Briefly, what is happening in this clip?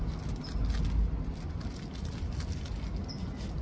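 Clear plastic bag packed with damp peat moss crinkling and crackling as hands press and mould it around a tree branch, over a steady low rumble, with a few short bird chirps.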